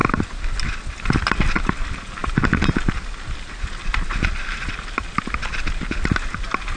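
Mountain bike rolling over rocky singletrack: irregular knocks and rattles from the wheels and frame striking stones, over a steady low wind rumble on the microphone.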